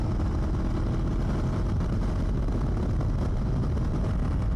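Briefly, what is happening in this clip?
2024 Husqvarna Svartpilen 401's single-cylinder engine running at a steady cruise, under heavy wind and road noise on the microphone.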